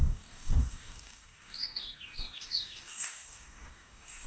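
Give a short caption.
Small birds chirping and singing.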